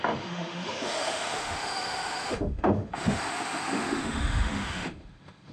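Power drill boring into wood in two runs of about two seconds each with a short pause between. The motor's whine holds steady, then drops in pitch as the second run winds down.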